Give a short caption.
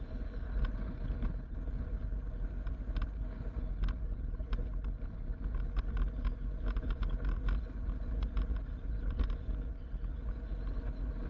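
Pickup truck towing a trailer at road speed: steady road and engine noise with heavy low wind rumble on the outside microphone and frequent short rattles from the trailer.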